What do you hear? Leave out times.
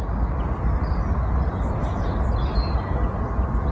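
Windy outdoor ambience, a steady rushing haze with low wind rumble on the microphone.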